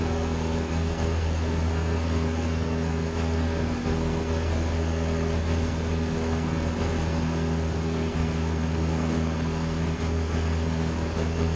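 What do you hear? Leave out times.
Single-engine piston airplane's engine and propeller droning steadily at cruise power, heard inside the cockpit.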